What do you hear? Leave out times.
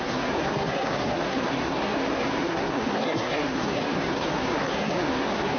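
Steady, loud rush of fast river rapids, an even wash of white-water noise.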